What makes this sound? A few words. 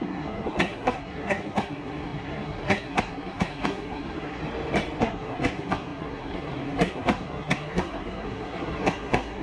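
train wheels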